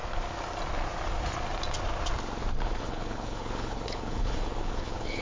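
Land Rover Defender reversing slowly on gravel: a steady low engine hum with tyres crackling over the stones. A short high steady tone sounds near the end.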